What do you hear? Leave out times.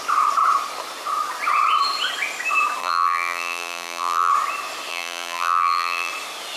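Wild animal calls.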